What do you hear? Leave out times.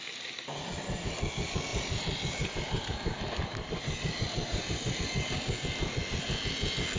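Battery-powered plastic toy train running on plastic track.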